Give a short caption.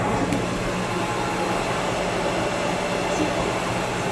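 Steady machine hum and hiss from running equipment, with a few faint clicks.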